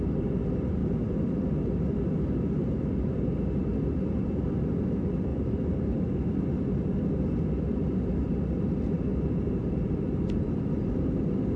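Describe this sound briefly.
Airbus A320-200 cabin noise heard from a seat over the wing at takeoff: a loud, steady rumble of jet engines and rushing air with most of its weight low down.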